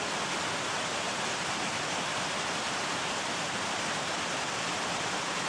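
Mountain waterfall rushing steadily as it cascades down a rock face into a rocky stream: an even, unbroken hiss of falling water.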